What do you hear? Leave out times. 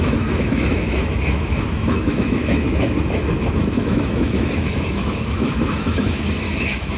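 Freight train cars rolling past close by: a steady rumble of steel wheels on rail, with rapid clickety-clack of wheels running over the rail joints.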